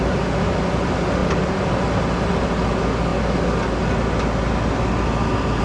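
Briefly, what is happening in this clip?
JCB 3DX backhoe loader's diesel engine running steadily while the machine works.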